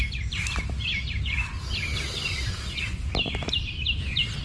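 Small birds chirping over and over, many short falling chirps several times a second, over a steady low rumble. A few sharp clicks about three and a half seconds in.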